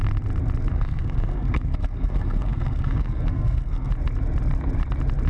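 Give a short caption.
A bicycle rolling along a concrete trail, picked up by a handlebar-mounted camera: a steady low rumble of wind and tyre-and-road vibration, with frequent small rattles and clicks from the bike.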